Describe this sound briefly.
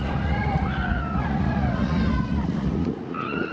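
Mako, a steel hyper roller coaster.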